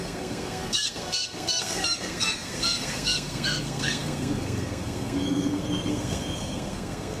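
Street background noise with a run of about nine high-pitched squeaks, each rising and falling in pitch, about three a second, slowing and dropping lower toward the end.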